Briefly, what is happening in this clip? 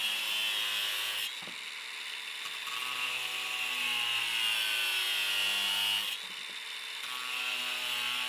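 Handheld angle grinder with a cut-off disc cutting through white PVC vent pipe.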